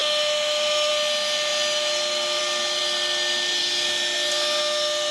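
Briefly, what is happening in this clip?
CNC router spindle running steadily while its bit mills curved grooves into an MDF sheet: a high, steady whine of several tones over the hiss of cutting.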